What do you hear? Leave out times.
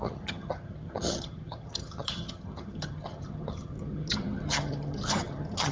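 A person chewing raw beef tripe and fresh greens close to the microphone.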